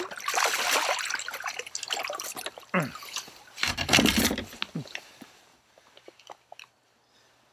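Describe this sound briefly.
Hooked largemouth bass splashing and thrashing at the surface beside a kayak as it is played in, in three loud bursts, with smaller splashes between.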